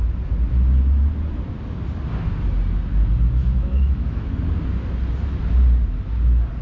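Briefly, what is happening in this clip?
City street traffic.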